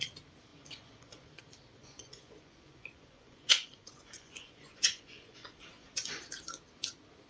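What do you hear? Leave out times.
Close-up eating sounds of a grilled potato cake being torn apart by hand and chewed: about a dozen sharp, irregular clicks and crackles.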